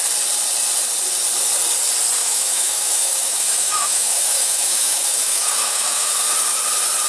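Ultrasonic cleaner running with a steady hiss. A faint thin tone comes in briefly about halfway through and again for a couple of seconds later on.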